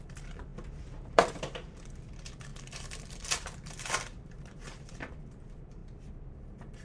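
A trading-card box and its foil-wrapped pack being torn open by hand: crinkling and tearing in a few sharp bursts, the loudest about a second in.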